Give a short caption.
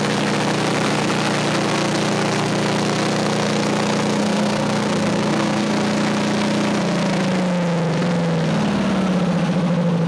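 Detroit Diesel 8V-92 TA two-stroke V8 diesel running a 313 kVA generator set.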